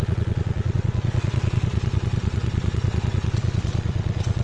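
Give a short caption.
Polaris Sportsman ATV engine revving.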